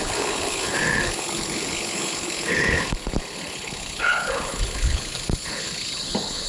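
Dogs barking: about four short barks spaced a second or two apart, with a few sharp clicks in between.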